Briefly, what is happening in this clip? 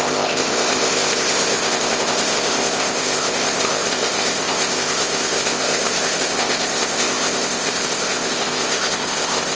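Radial piston engines of a WWII bomber running steadily: an even drone with a constant tone through it.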